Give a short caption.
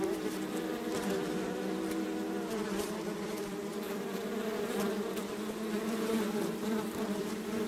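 A swarm of bees buzzing continuously, many overlapping wing tones wavering in pitch as a steady, dense buzz.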